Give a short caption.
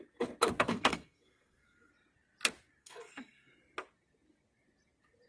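Sharp clicks and knocks from a car trunk's metal latch striker being handled.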